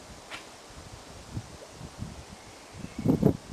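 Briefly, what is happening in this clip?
Wind blowing through trees and over a choppy lake, a steady rushing.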